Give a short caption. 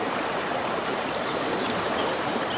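The upper Volga flowing past the bank, a steady rush of running water.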